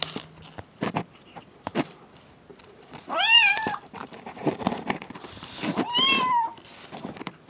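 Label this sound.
kitten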